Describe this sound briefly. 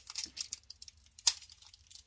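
Foil Pokémon booster-pack wrapper crinkling and tearing as it is worked open by hand: scattered small crackles.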